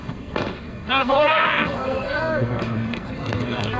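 A baseball pitch smacking into the catcher's mitt with one sharp crack about half a second in, followed by spectators shouting loudly.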